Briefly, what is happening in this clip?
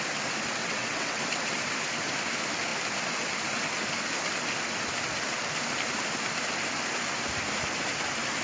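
Narrow waterfall pouring down a rock face and splashing onto the stones below: a steady, unbroken rush of falling water.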